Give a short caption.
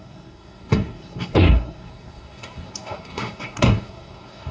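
Three sharp thumps, with quieter knocks and clicks between them.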